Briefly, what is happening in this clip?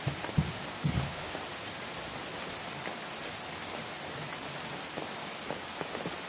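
Steady rain, with many small drops ticking on an umbrella held overhead.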